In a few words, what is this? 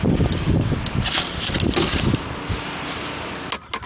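feed dispenser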